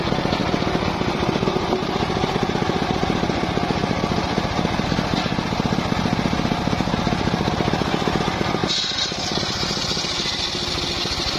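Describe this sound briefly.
Homemade engine-driven circular sawmill ripping teak logs: the engine runs steadily under the high-pitched noise of the blade cutting the wood.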